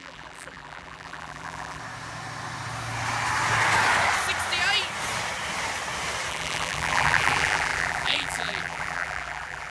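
Grand Central InterCity 125 with Class 43 diesel power cars passing through at speed. The engine drone and wheel-on-rail noise swell to a peak as the leading power car passes about three and a half seconds in. A second peak comes as the trailing power car goes by about seven seconds in, then the noise fades.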